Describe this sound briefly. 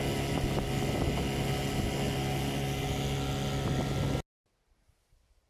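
Motorboat engine running steadily under way.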